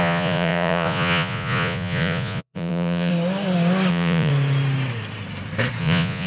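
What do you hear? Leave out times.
Small pickup-truck race engines revving hard, their pitch rising and falling over and over as the trucks accelerate and slow around a dirt track.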